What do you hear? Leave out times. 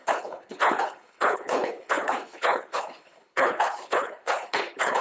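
Table tennis rally.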